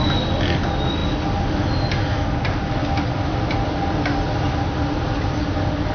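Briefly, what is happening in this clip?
Steady rumble and hum of a roadside frying stall, with oil frying in a wide karahi and a few sharp clicks as eggs are cracked on a knife's edge.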